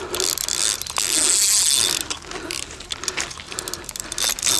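Fishing reel clicking rapidly as line is wound in or pulled against a hooked fish, loudest for about a second near the start.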